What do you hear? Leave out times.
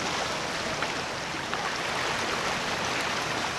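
Sea waves and wind making a steady rush.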